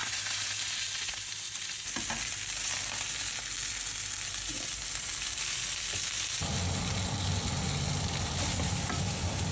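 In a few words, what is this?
frying chicken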